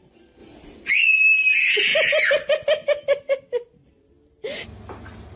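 A baby lets out a high-pitched squeal, then laughs in a quick run of about a dozen fading bursts. Near the end a steady low hum starts suddenly.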